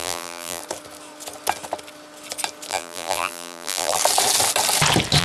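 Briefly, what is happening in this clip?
Napa cabbage being hand-mixed with a wet red-pepper and radish kimchi seasoning in a stainless steel bowl.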